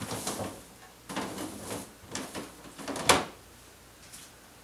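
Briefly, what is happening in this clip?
Rummaging in an open refrigerator: several short clattering and rustling knocks as things are handled.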